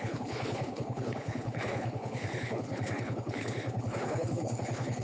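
Yamaha MT-15's single-cylinder engine idling steadily, with an even, rapid beat of about a dozen pulses a second.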